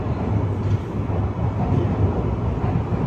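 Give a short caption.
London Underground Piccadilly line train (1973 Stock) running through the station platform: a steady rumble of wheels on rail.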